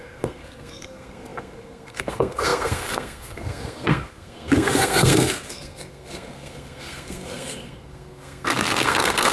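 Unboxing handling noise: light paper and cardboard rustles and taps, then a burst of clear plastic bag crinkling near the end as the packaging is handled.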